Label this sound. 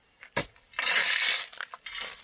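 shovel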